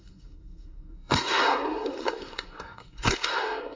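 Two shotgun blasts about two seconds apart, each trailing off in a long fading echo, with a few light clicks between and after them.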